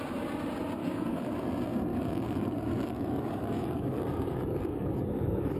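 Jet engine roar of a Belgian Air Force F-16 flying its display, a steady rushing roar that slowly grows louder, with its pitch gliding early on as the jet moves across the sky.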